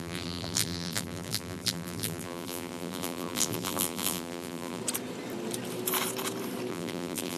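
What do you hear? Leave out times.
A person biting into and chewing a piece of soy-sauce-flavoured Korean fried chicken close to the microphone, with irregular short bites and crunches and a pause now and then while the meat is torn apart by hand.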